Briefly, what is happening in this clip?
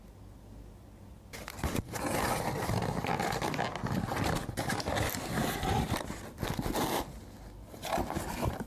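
Cardboard pizza delivery box being pulled open and handled: flaps and tabs scraping, crackling and clicking.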